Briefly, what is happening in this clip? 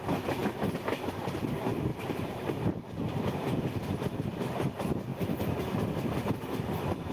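Steady rumble and clatter of a moving train's wheels on the track, heard from aboard the train.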